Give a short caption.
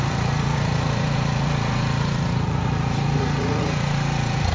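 Rototiller's small gasoline engine running steadily in place.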